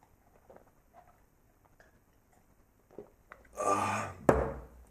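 A man's short, loud, throaty gust of breath with a low voiced tone, burp-like, about three and a half seconds in, ended by a single sharp knock. Before it only faint small handling noises.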